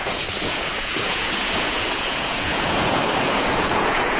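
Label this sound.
waves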